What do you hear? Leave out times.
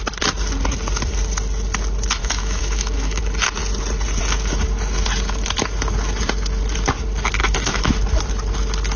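Plastic bubble wrap crinkling and crackling as it is pulled off a small parcel by hand, with irregular sharp crackles throughout.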